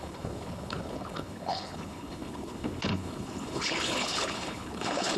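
Water splashing as a hooked zander thrashes at the surface beside the boat and is brought into the landing net. There are a few light knocks early on and one sharp knock about two and a half seconds in.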